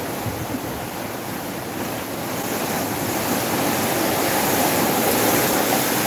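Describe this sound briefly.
Sea water rushing and churning along the hull of a large moving ship, with wind buffeting the microphone.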